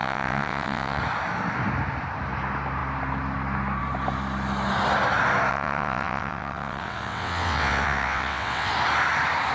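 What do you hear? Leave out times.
Highway traffic: cars and trucks pass one after another, each swelling and fading.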